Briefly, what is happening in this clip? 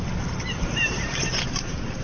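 Young tabby kitten meowing.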